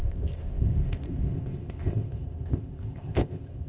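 Car cabin: low engine and tyre rumble as the car rolls forward on a wet, puddled road, easing off near the end, with a few scattered clicks and one sharper knock a little under three and a half seconds in.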